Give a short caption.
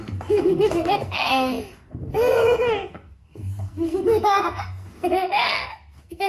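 A young girl laughing in several bursts with short pauses between them.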